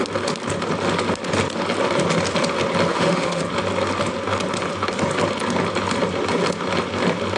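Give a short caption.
Electric blender motor running under load as it blends milk, ice, sapodilla and dates.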